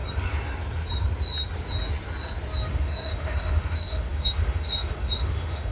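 Freight train cars rolling past with a steady low rumble, and short high squeaks repeating about twice a second.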